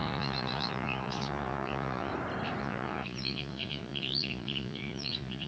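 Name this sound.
bird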